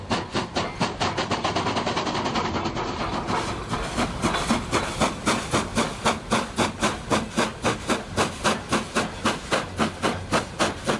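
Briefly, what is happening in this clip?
Coal-fired steam locomotive working steadily under load.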